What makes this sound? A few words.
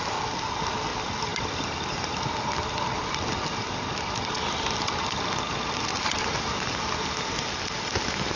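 clicks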